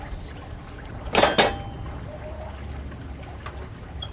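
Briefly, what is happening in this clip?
RIDGID chop saw with a Diablo ferrous-metal blade cutting quarter-inch steel flat bar. First come clanks and clicks as the bar is set and clamped in the saw's vise.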